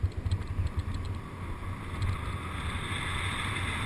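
Mountain bike coasting down a paved road: irregular light clicks and rattles from the bike in the first half, then wind noise on the camera microphone rising as the bike picks up speed.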